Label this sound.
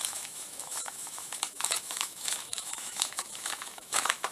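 paper envelope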